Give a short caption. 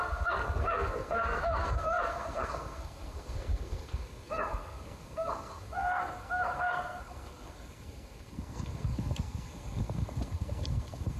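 Birds calling.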